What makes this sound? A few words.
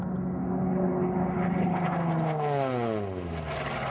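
airplane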